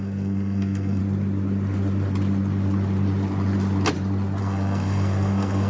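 Older Viking electric lawnmower running while mowing: a steady motor hum with a strong low drone and a heavy breathing sound. A single sharp click sounds about three and a half seconds in.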